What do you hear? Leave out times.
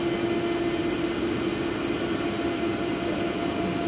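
Dam gantry crane's electric hoist running steadily as it lowers a stoplog into its guides: a constant mechanical drone with a steady hum.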